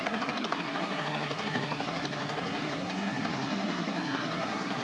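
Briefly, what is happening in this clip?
Small Robinson piston helicopter running on the ground, its engine and turning two-blade main rotor making a steady, fast-pulsing drone.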